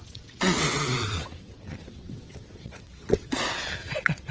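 A man's wordless yell, falling in pitch, about half a second in, then shorter grunts and shouts near the end.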